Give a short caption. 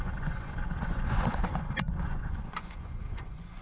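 Boat's outboard motor running steadily at trolling speed, with wind buffeting the microphone.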